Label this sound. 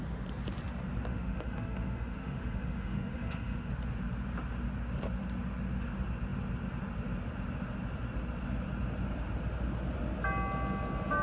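train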